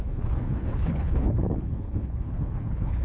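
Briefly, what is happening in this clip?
Wind buffeting the microphone on the open deck of a fishing boat at sea, a steady low rumble with the boat's noise and the sea underneath.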